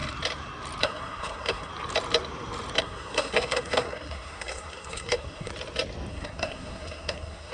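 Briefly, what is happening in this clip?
Bicycle rear freewheel hub ticking in a rapid, continuous stream of clicks as the bike coasts, over a steady rush.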